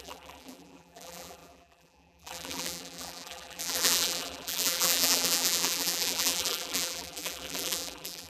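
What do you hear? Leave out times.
Crinkling of a plastic snack packet and crunching of Kurkure corn puffs as they are tipped into the mouth and chewed: a dense, crackly run of small clicks.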